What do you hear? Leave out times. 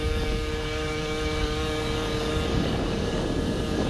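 Single-cylinder two-stroke engine of a Puch Maxi moped with an expansion-chamber pipe, running at steady high revs while being ridden.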